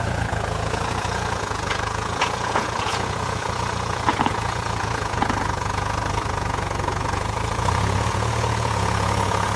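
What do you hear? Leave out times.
A tractor engine runs under load as its front-loader grapple handles a heavy split log.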